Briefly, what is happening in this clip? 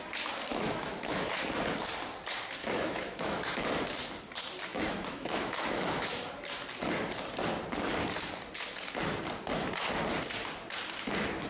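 A step team stepping in unison: rhythmic foot stomps on the stage floor mixed with hand claps, in a fast, steady beat.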